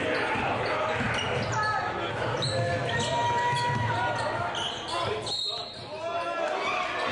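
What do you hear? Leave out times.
A basketball bouncing on a hardwood gym floor amid the echoing voices of players and spectators during live play.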